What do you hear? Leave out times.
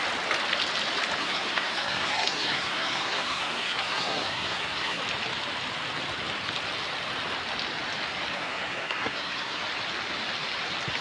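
Muddy floodwater rushing across the ground in rain: a steady, even rush of water.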